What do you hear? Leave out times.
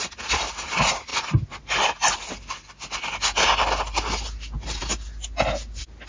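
Scissors snipping through green colored drawing paper along a drawn tree outline, with paper rustling as the sheet is turned and handled.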